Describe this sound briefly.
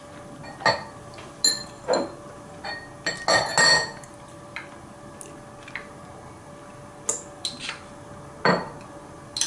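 Tableware clinking during a meal: metal chopsticks and spoons tapping and scraping against ceramic bowls and plates in scattered short clicks.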